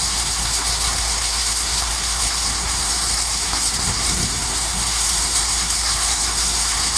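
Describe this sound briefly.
Tractor diesel engine running steadily, driving a PTO-powered chainsaw-bar firewood cutter.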